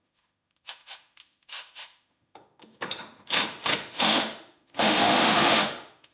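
A red cordless power tool runs at the flywheel's centre, first in a few short bursts and then in a steady run of about a second near the end, tightening the flywheel onto its tapered crankshaft. A few light knocks from handling metal parts come before it.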